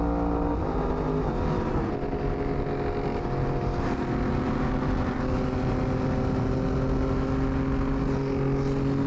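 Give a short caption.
Yamaha R1 inline-four engine running at road speed with a broken connecting-rod bearing, over wind rumble.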